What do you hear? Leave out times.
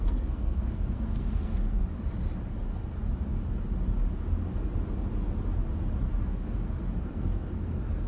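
Steady low rumble of road and engine noise inside a moving car's cabin.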